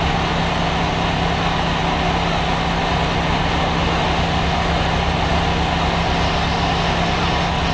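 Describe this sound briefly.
An engine running steadily with a constant low hum.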